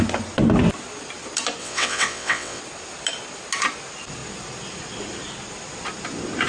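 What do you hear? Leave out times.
A heavy clattering bump as a basket carrying a rusty diesel engine and water pump is set down on a wooden table.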